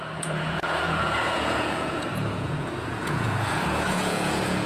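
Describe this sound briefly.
Small metallic clicks and clinks of hand tools and bolts while the CVT cover on a Yamaha Soul GT scooter is being unbolted.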